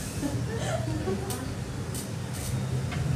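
Small-restaurant ambience: other diners talking in the background under a steady low hum, with a few short, light clinks of tableware.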